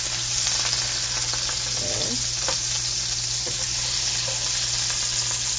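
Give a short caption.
A pancake and a pat of melting butter sizzling in a nonstick frying pan: a steady frying hiss.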